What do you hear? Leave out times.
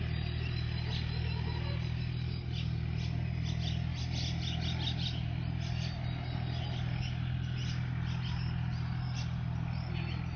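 Bulbul calling with repeated short chirps and twitters.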